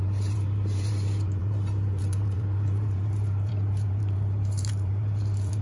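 A steady low hum throughout, with a few faint soft rustles and clicks as chopped vegetables are dropped by hand onto a bowl of yogurt.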